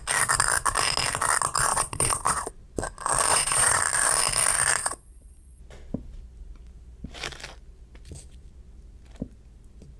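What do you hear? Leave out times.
A glass dish grinding against a sand-coated glass jar: gritty crunching and scraping of glass on glass with sand between.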